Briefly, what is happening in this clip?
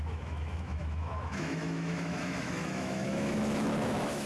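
Nitro Funny Car at full throttle on a drag strip: after a steady low rumble.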